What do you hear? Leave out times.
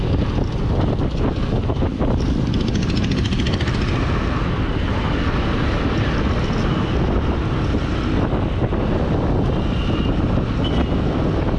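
Steady road noise from a vehicle travelling through city traffic: engine and tyre noise with wind rumbling on the microphone.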